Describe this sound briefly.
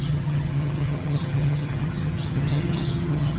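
A puppy playing with an adult dog: faint scuffling.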